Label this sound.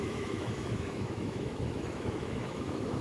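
vehicle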